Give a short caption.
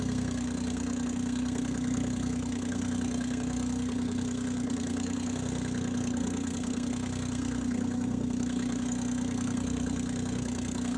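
Freshly rebuilt 1968 Detroit Diesel 3-53T, a three-cylinder turbocharged two-stroke diesel, running steadily on its first run after a total overhaul.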